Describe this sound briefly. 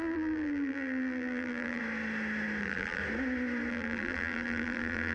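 Formula One car engine, heard close up from the onboard camera.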